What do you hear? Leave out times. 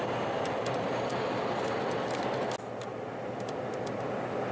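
Tanker truck cab on the move: steady engine and road noise, with a row of light ticks from the turn-signal indicator as the truck takes the exit.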